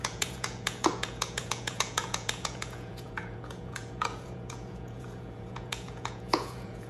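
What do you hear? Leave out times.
Wooden stir stick clicking and tapping against a plastic pouring pitcher as mica is stirred into soap batter: an irregular run of light clicks, over a steady low hum.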